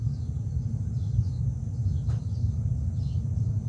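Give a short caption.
Steady low rumble of outdoor background noise, with faint high bird chirps scattered throughout.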